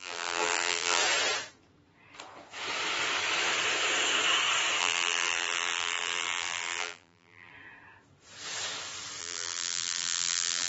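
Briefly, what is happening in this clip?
A person blowing by mouth into the valve of an inflatable vinyl swimming pool: three long breaths of rushing air.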